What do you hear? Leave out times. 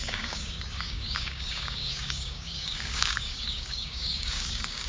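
Small birds chirping and twittering continuously, with footsteps crunching through dry fallen leaves and a steady low rumble underneath.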